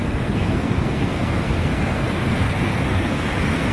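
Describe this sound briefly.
Steady rushing of a swollen, muddy flash-flood river, a dense, unbroken noise of water pouring past a concrete wall.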